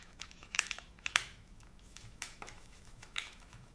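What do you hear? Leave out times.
Plastic wrappers of two Magnum Double Chocolate bars crinkling as fingers squeeze and rub them, a dense fine crackle in two long bursts with sparser crackling between.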